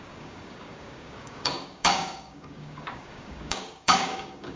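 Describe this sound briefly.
Hammer blows on a steel pin punch, driving a stuck piece of sheared rivet out of a cutter-bar blade strip held in a steel bench vise.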